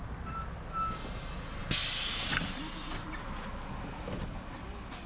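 City bus idling at a stop, its engine rumbling low and steady. About half a second in, a loud hiss of compressed air from the air brakes or door system starts and runs for about two seconds, just after two short high beeps.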